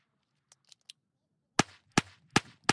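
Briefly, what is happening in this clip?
Glock 44 .22 LR pistol being fired: a few light clicks.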